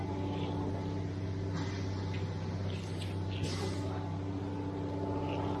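Heavy truck engine running steadily at a constant speed, with a few short scrapes of hand tools on wet concrete about two and about three to four seconds in.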